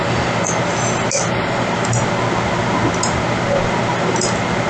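A few faint computer mouse clicks spaced about a second apart over a low room hum; the clearest click comes just over a second in.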